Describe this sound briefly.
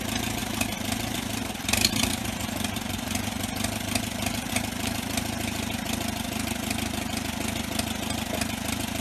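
1955 Allis-Chalmers D270 tractor engine running steadily while the tractor is driven slowly.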